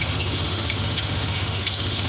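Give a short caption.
A truck engine idling steadily, an even low hum.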